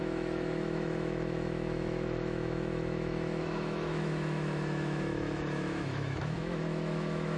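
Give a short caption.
Yamaha YZF-R3's parallel-twin engine through an Akrapovic full-system exhaust, heard from the rider's seat while riding.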